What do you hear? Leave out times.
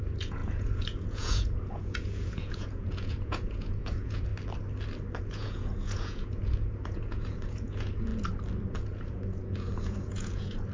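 People chewing food, with frequent small crisp crunches and clicks.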